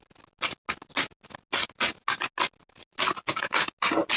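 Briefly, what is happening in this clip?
A tarot deck being shuffled by hand, a quiet, irregular run of soft card slaps and clicks.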